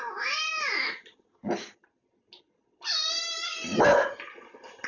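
Dog making long, drawn-out howling whines that slide up and down in pitch, two long calls with a short yelp between them and a sharper bark-like accent inside the second call.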